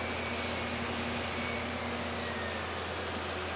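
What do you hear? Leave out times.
Diesel engines of a Cat D11 bulldozer and an articulated dump truck working hard under load during a tow recovery.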